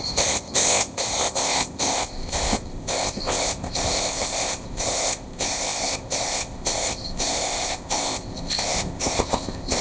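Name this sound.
spray paint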